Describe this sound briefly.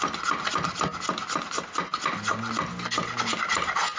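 Wooden spoon being hand-carved with a knife.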